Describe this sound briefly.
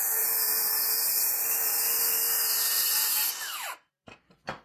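Cordless circular saw ripping along a straight edge through wooden boards, trimming a board edge to match its neighbour for a tight joint.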